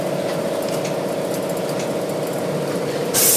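Forenta Bantam lay-down garment press running with a steady hum. About three seconds in, a loud hiss bursts out of the press and keeps going.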